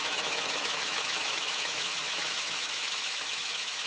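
Firework wheel (Catherine wheel) spinning on its post, its drivers spraying sparks with a loud, steady hiss.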